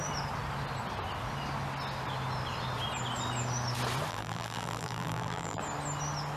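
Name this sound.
splash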